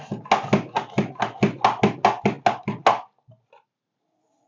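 Pampered Chef Rapid Prep Mandoline worked by its pump handle, slicing a potato into fries: a quick, even run of sharp clacks, about five a second, that stops a little past two and a half seconds in.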